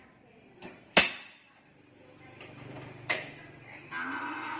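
A cow mooing: a low moo from about two and a half seconds in, then a loud, drawn-out bellow starting about four seconds in. Earlier come sharp knocks, the loudest about a second in.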